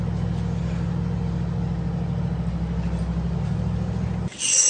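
Mother cat purring steadily, a low rumble with a fast even pulse, while she nurses her newborn kittens. The purr cuts off about four and a half seconds in, followed by a short, loud, bright clink.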